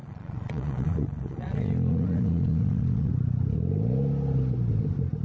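Mitsubishi Lancer Evolution X's turbocharged four-cylinder engine running through an aftermarket titanium exhaust. It builds up about half a second in and is then revved twice, the exhaust note rising and falling each time.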